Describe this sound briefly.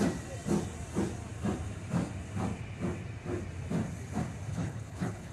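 BR Standard Class 7 Pacific No. 70000 Britannia's two-cylinder exhaust chuffing as it pulls away.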